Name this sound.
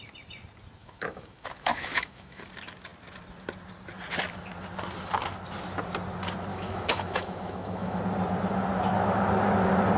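vehicle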